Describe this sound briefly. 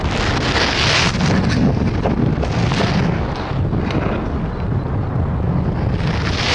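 Wind buffeting the microphone.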